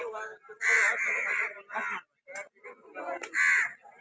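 Two loud, harsh bird calls, one about a second in and a shorter one near the end, with scattered voices in between.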